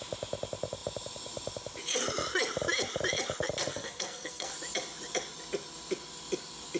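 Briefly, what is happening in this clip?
A woman with cystic fibrosis coughing in repeated fits of short, harsh coughs during airway-clearance treatment, wearing an oscillating chest vest and breathing from a hypertonic saline nebulizer. The Vest machine's rapid pulsing runs underneath the coughs.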